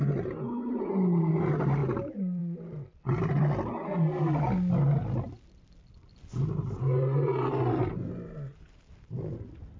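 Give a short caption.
Lions roaring: a long series of deep roars, one after another, with brief pauses between them.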